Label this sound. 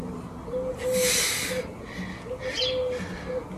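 dove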